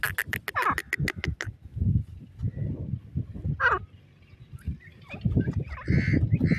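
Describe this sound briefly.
Grey francolins calling.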